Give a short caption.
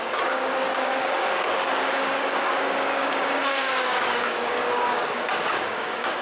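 Cat 521 track feller buncher running steadily.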